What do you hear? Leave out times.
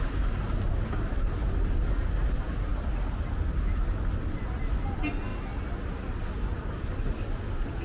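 Busy street ambience: cars and taxis running past on a cobbled street, mixed with passers-by talking.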